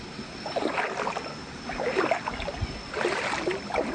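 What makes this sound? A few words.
wading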